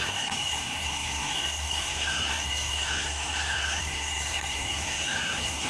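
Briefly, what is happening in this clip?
Radio-controlled hydraulic excavator working. Its electric pump and motors give a steady low hum with a whine above it, and the whine dips and rises in pitch as the arm moves.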